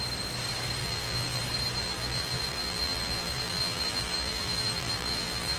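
Stream flowing close by: a steady rushing wash with a low rumble under it and a thin, steady high tone above it.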